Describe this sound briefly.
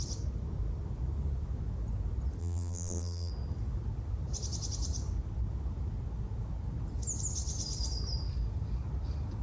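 A small songbird calling over and over: short high stuttering trills alternating with quick falling whistles, over a steady low rumble of background noise.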